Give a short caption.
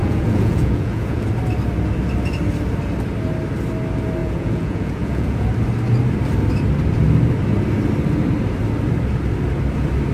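Scania K400IB coach's rear-mounted diesel engine running, heard from inside the passenger cabin as a steady low rumble that swells and eases slightly.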